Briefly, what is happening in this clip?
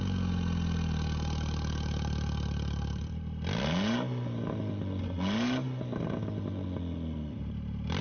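A VW MK6 GTI's 2.0 TSI turbocharged four-cylinder fires up and idles with its exhaust open at the downpipe, no mid-pipe fitted.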